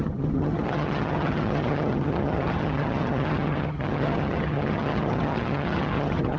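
Airflow buffeting an action camera's microphone under an open parachute: a loud, steady rush of wind noise that dips briefly twice.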